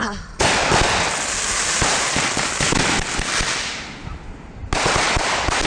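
Fireworks going off: a loud hissing rush of sparks lasting about three and a half seconds and fading out, then, about four and a half seconds in, a sudden burst into dense, rapid crackling.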